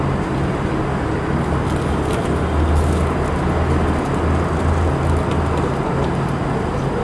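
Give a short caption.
Steady city traffic noise.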